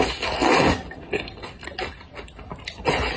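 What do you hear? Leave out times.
A person slurping noodles and spicy broth, with chewing.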